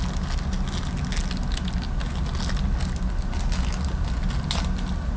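Small plastic hardware baggie crinkling and rustling as it is opened and the wall anchors and screws inside are handled: a scattered run of light clicks and crackles over a steady low hum.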